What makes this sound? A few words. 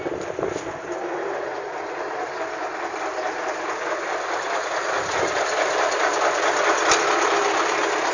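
diesel engine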